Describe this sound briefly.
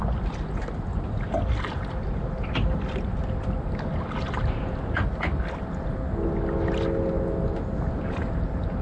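Kayak paddling on calm water: the paddle dipping.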